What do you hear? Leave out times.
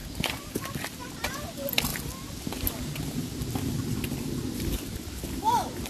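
Footsteps and a dog's paws on a concrete sidewalk during a leashed walk, with scattered light clicks over a low rumble.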